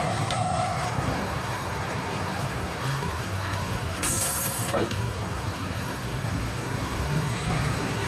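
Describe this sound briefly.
Street ambience on a rain-wet road.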